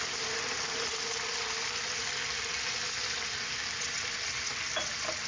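Pork belly and freshly added coconut milk sizzling in a pan on the stove: a steady hiss with a faint steady hum underneath, and two light clicks about five seconds in.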